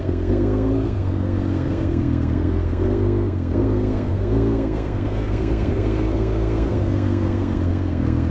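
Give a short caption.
250cc single-cylinder four-stroke dirt bike engine (GPX Moto FSE 250) running under riding load, its revs rising and falling with the throttle.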